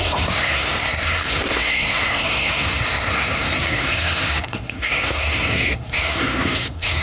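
Black aerosol spray paint, fired through a clip-on trigger spray-gun handle, hissing in one long spray of about five seconds and then three short bursts.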